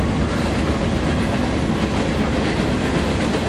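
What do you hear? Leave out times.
Freight train with a CSX diesel locomotive and a string of boxcars, hoppers and tank cars passing close by: a steady loud rumble of engines and steel wheels with clickety-clack over the rail joints.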